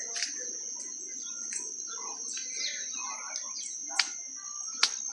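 Outdoor garden ambience: scattered bird chirps over a steady high-pitched insect trill. Two sharp ticks stand out, about four and five seconds in.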